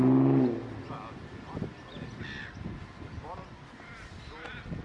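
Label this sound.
crow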